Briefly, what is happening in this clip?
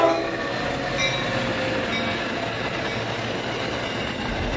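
A diesel commuter locomotive's multi-note air horn sounds.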